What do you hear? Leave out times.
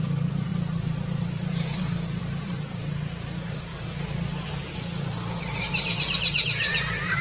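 Low steady engine hum of passing vehicle traffic that slowly fades.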